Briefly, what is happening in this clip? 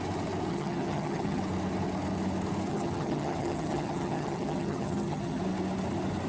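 Rice combine harvesters running steadily while cutting and threshing rice.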